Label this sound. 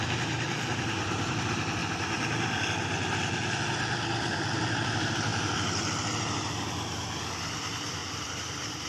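freight train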